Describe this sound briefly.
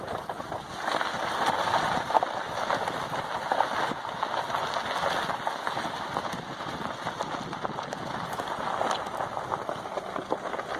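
Road noise of a Jeep Grand Cherokee WK2 rolling slowly along a dirt fire road: a steady rush of tyres on gravel and air.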